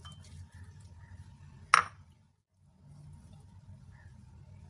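A single sharp clink against a glass mixing bowl about two seconds in, over a faint steady low hum.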